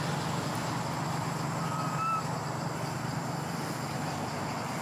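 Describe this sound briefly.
A steady, low engine hum that slowly fades.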